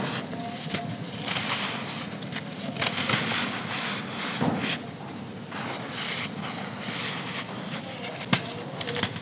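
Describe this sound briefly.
Dry clumps of black sand crushed and crumbled by hand, close up: a continuous run of crunching and crackling with many small sharp snaps, and loose grains sifting and pouring.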